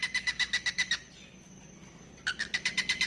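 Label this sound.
cockatiel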